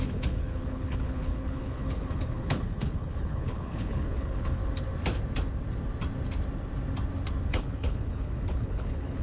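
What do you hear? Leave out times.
Siemens Vectron electric locomotive heard from inside its cab while running, with a steady low rumble from the wheels on the rails, steady whining tones from the drive, and scattered clicks and knocks.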